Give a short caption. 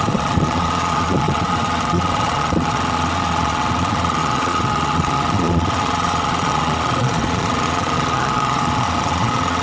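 Small engine on a fishing boat running steadily at an even speed, with a constant high whine over its lower hum.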